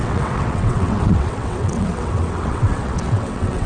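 Honeybees from an open hive buzzing in a steady hum, with a couple of soft knocks as a frame is handled.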